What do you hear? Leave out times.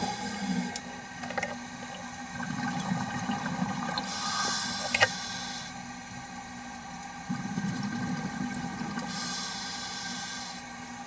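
Underwater scuba breathing through an open-circuit regulator.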